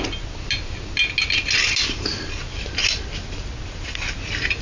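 1911 pistol slide and frame clicking and scraping as they are handled and slid together: a cluster of light metallic clicks about a second in, another sharp click near three seconds, and a few fainter ones later.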